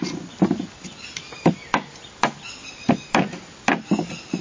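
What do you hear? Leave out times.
A large knife scraping the scales off a whole red fish on a wooden chopping board: sharp scraping knocks of the blade on fish and wood.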